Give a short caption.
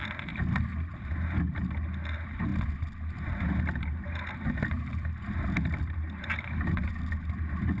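A racing double scull under way at rowing pace: water rushing along the hull, with wind buffeting the boat-mounted microphone as a steady low rumble.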